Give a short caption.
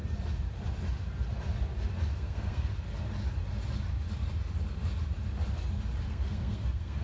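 Freight train rolling past, its cars making a steady low rumble on the rails.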